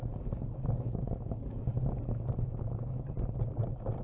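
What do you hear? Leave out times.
Mountain bike rolling along dirt singletrack: a steady low rumble of wind buffeting the microphone and trail vibration, with tyre noise and a few brief rattles and clicks from the bike.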